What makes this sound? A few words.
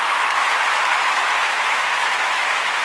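applause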